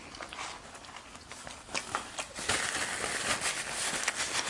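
Fast-food paper wrapper crinkling and rustling as it is handled, densest over the second half, with a few scattered soft clicks before it.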